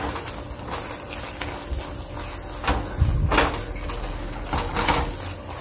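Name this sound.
spatula stirring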